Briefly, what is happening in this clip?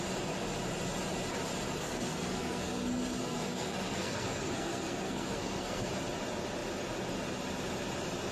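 Heavy diesel mining machinery running steadily: a continuous engine drone.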